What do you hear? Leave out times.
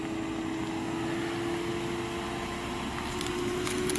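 Jeep Cherokee Trailhawk driving slowly over a gravel road toward and past the listener: a steady engine hum with tyres crunching on the gravel, growing louder as it nears.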